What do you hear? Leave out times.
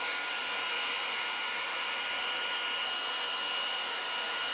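Handheld hot-air dryer running steadily, blowing on ink-sprayed wet paper to dry it: a loud even rush of air with a steady whine.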